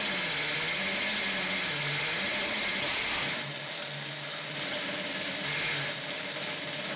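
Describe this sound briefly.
Chinese 7x12 mini-lathe with a brushed motor running under cut while a high-speed-steel tool turns a large acetal (Delrin) workpiece: a loud steady hiss over a low motor hum whose pitch wavers up and down as the load changes.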